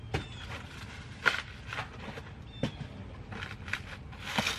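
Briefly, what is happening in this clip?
Handling noise from a plastic radiator fan assembly being pulled out of its cardboard box and stripped of its foam packing end caps: scattered rustles, scrapes and squeaks of foam on plastic and cardboard.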